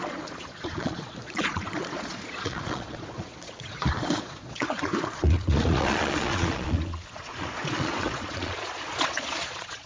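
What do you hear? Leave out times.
Kayak paddle strokes dipping and splashing at an irregular pace, with water dripping and lapping against the hull.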